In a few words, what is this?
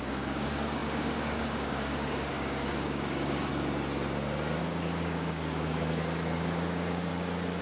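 car engine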